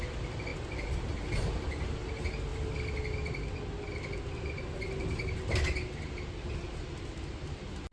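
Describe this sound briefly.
Alexander Dennis Enviro400H hybrid bus from the upper deck: the electric drive's whine falls steadily in pitch as the bus slows under regenerative braking.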